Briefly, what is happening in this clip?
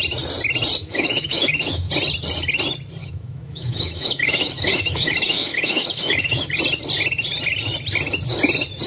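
Many small birds chirping rapidly and continuously, their calls overlapping.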